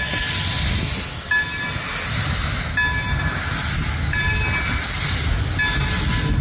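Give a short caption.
Steam excursion train, its passenger coaches pulled by Baldwin 0-6-0 switcher No. 26, rolling past and away on the rails with a steady rumble.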